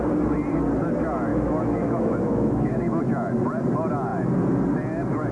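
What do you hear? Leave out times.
A field of modified stock cars running together on the track, many engines droning and wavering in pitch at once, with crowd voices mixed in. It sounds muffled, with nothing in the highs.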